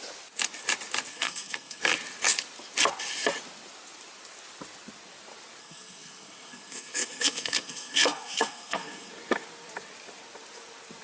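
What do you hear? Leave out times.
A large knife cutting food on a wooden cutting board.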